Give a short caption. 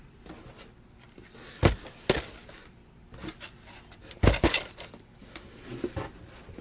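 Cardboard hobby boxes being handled and set down on a table.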